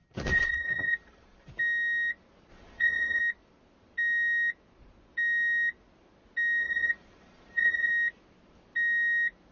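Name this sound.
reversing beeper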